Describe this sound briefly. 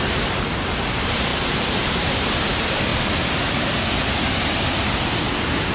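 Waterfall pouring over a rock ledge into a plunge pool, a steady, unbroken rush of water.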